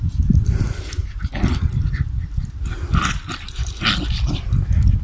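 A puppy and a larger dog play-fighting, with several short dog calls, over a heavy low rumble on the phone's microphone.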